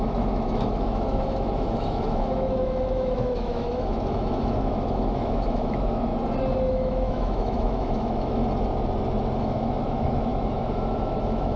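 Tractor engine running steadily under load while a 3-point-hitch bucket is pushed into a dirt pile and lifted. A thin whine comes and goes a few times.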